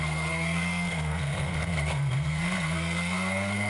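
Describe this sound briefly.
Citroën C4 WRC rally car's turbocharged four-cylinder engine under hard driving. It revs up and down again and again through the gears and corners.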